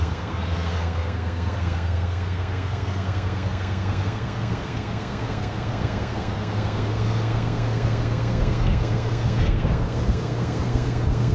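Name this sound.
outboard motor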